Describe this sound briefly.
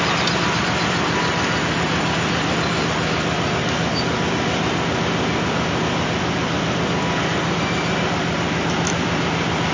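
Metal lathe running with a steady, unchanging mechanical hum from its motor and gearing while it turns a shaft.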